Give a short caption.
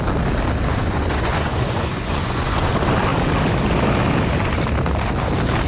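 Wind rushing over a helmet-mounted microphone, over the steady drone of a 2019 Honda CBR500R's parallel-twin engine cruising at speed.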